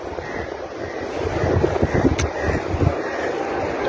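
Wind buffeting the microphone: an uneven, gusty rumble and rush, with one sharp click about two and a half seconds in.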